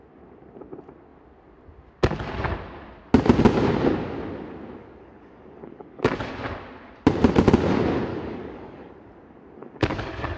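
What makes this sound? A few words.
firework cake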